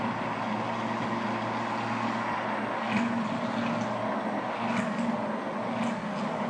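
Immersion blender motor running steadily, its blade down in a glass bowl of thick peanut butter and cherry-preserve sauce, blending out the chunks of preserves.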